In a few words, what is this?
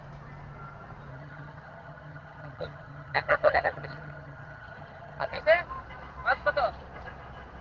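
vehicle horn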